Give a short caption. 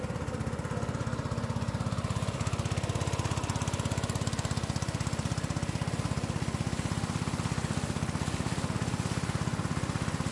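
A small engine running steadily, with water splashing and pouring as a net basket of freshwater prawns is dunked and rinsed.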